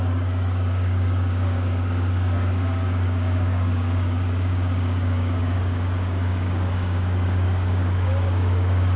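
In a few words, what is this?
diesel locomotive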